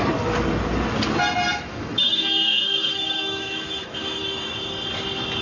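Vehicle horn honking over street traffic noise: a short toot about a second in, then a long steady blast from about one and a half seconds in.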